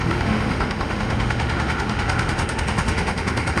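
Boat engine running steadily with a rapid, even chugging.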